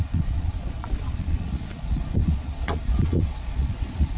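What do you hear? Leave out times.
Hand-handling noise as a poly drip-irrigation mainline is pierced with a hole-punch tool and a barbed coupling is pushed in.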